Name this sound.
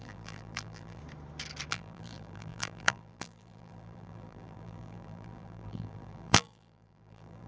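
rifle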